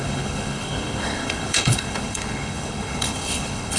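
Folded paper origami tumbling toy handled and flipped over on a tabletop: light paper taps and rustles, with one sharper tap a little under two seconds in.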